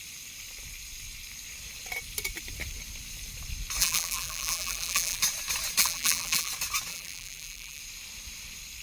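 Steaks sizzling in a pan of butter with garlic and thyme. The sizzle hisses steadily and crackles more loudly for a few seconds about three and a half seconds in.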